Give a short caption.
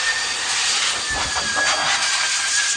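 High-velocity pet dryer blasting water out of a wet dog's coat through its hose: a steady rushing hiss over a high, even motor whine.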